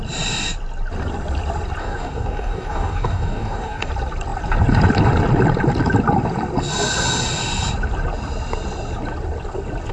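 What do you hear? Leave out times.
Scuba diver breathing through a regulator, heard underwater.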